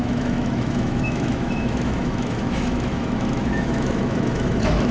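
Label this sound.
car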